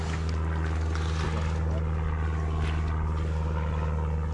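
Small outboard motor on an inflatable boat running steadily at low speed, an even, unchanging low engine note.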